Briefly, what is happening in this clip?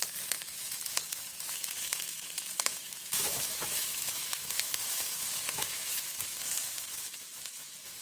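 Napa cabbage stir-frying over high heat in a nonstick wok: a steady high sizzle full of small crackles, with a spatula tossing the pieces.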